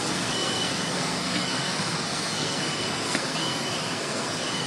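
Car warning chime from a sedan with its door open: a steady high beep repeating about once a second, with a few faint clicks in between.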